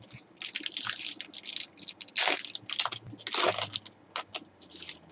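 Foil trading-card pack wrapper crinkling and tearing as a pack is opened and handled. It comes as irregular crackles, with two louder crunches a little under two and a half seconds in and about three and a half seconds in.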